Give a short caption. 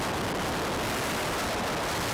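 Loud, steady rush of wind buffeting the microphone of a camera filming from a moving vehicle's side window.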